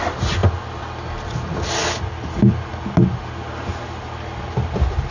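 A large cardboard box being handled as its flaps and lid are opened: a brief scrape of cardboard sliding about two seconds in, then two sharp knocks about half a second apart, with a few light taps.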